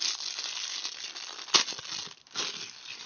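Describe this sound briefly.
Thin clear plastic bag crinkling and rustling as hands handle it and take the small tin out, in four bouts with short quiet gaps.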